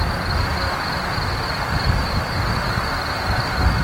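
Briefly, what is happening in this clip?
Wind buffeting the camcorder microphone in an uneven low rumble, with a steady high-pitched buzz running underneath.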